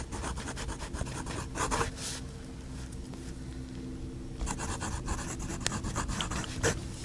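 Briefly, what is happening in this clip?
A fine steel fountain-pen nib scratching across paper as words are written, stroke by stroke, with the light feedback of the nib on the paper. A faint steady hum runs underneath.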